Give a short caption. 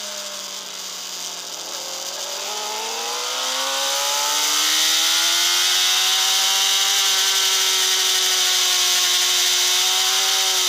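Honda CBR600RR's inline-four engine revving high on track, with steady wind rush over the bike-mounted camera.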